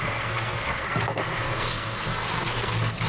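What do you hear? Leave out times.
Tap water running into a sink as a gutted fish is rinsed of blood under the stream, with small knocks of handling.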